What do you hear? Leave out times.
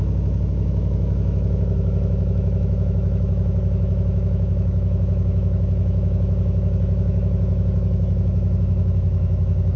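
A 2021 Ram 1500 Rebel's 5.7-litre Hemi V8 cold-starting through a muffler-delete exhaust.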